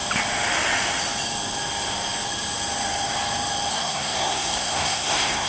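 Steady hiss of a lit Bunsen burner flame, with faint steady high tones above it.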